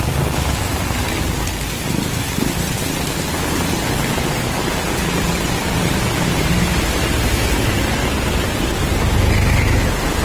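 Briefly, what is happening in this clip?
Heavy rain falling steadily, with traffic passing.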